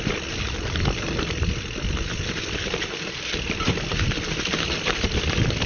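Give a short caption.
Mountain bike riding downhill over a rough forest trail: tyres rolling over dirt, leaves and stones, with the chain and frame rattling and knocking over the bumps.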